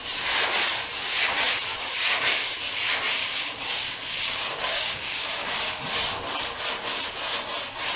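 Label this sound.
sanding block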